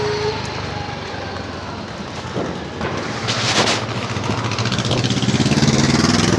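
Street traffic: vehicle engines running, with a short steady beep at the start and a brief hiss about halfway. A pulsing engine swells from about four and a half seconds in and eases off near the end, as a vehicle passes close.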